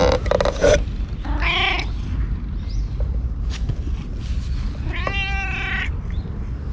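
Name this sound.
cat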